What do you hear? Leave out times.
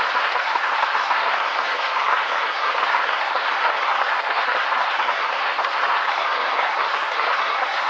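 River water flowing: a steady, even rushing with no distinct splashes or breaks.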